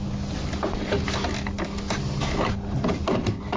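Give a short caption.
Irregular plastic clicks and knocks as a washing machine's door lock switch assembly is handled and pressed into its mounting in the plastic lid frame, over a steady low hum.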